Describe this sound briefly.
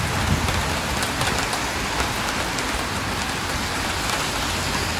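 Road traffic on a wet street in the rain: tyres hissing on the wet pavement and engines rumbling past.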